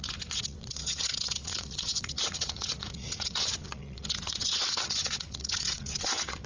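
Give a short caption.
Foil wrapper of a Magic.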